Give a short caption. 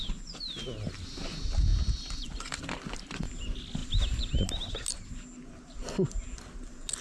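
A freshly landed murrel (snakehead) flapping on grass and being handled while the spoon lure is worked out of its mouth: soft rustling and a few scattered knocks.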